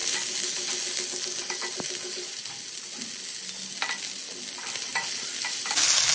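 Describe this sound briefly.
Onion wedges sizzling in hot oil in a non-stick frying pan, stirred with a wooden spatula that scrapes and knocks against the pan now and then. The onions are being fried down as the base of a masala.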